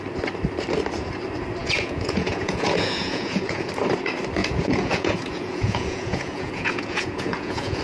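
Cardboard box being handled and opened by hand: scattered scrapes, taps and rustles, with a few sharper clicks around the middle.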